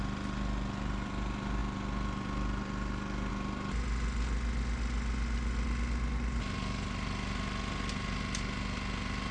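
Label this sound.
boat engine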